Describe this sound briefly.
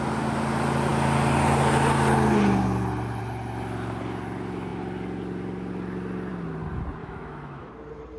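Pickup truck with a newly fitted dual axle-dump exhaust accelerating up the road toward the listener.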